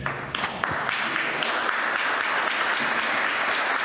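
Congregation applauding: a few scattered claps about half a second in quickly build into steady applause.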